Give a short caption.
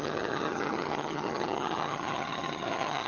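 Gas brazing torch flame burning steadily on a bronze cymbal during silver brazing.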